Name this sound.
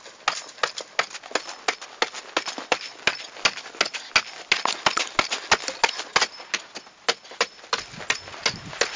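digging tool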